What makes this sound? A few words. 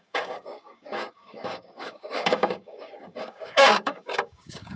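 hammer on panel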